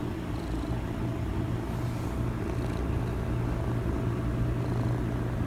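Two-month-old Scottish Fold kitten purring steadily, a low continuous rumble.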